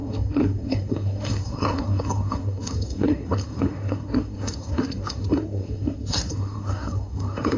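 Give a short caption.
Close-up chewing of brittle baked clay pot pieces: many sharp, irregular crunches in the mouth, over a steady low hum.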